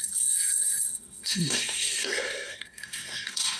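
Light metallic clinks and rattles from the wire bail and iron hook of a cast iron Dutch oven as the pot is lifted and carried, with a few sharp clicks along the way.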